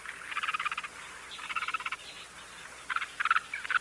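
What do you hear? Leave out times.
Frog calling from the marsh.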